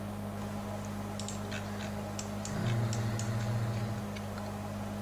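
Computer mouse clicking, a run of light irregular clicks between about a half and three and a half seconds in, over a steady low hum.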